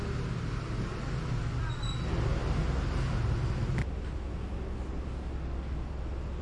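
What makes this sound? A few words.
vehicle engine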